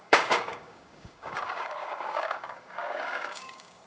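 A ceramic bowl set down on a stovetop with one sharp clink, then dry cereal poured from a box into the bowl in two pours, the first a little over a second long, the second shorter.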